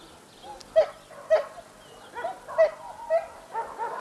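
A dog barking: four sharp barks spread over a few seconds, with fainter yelps in between.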